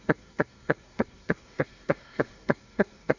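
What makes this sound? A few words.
clicking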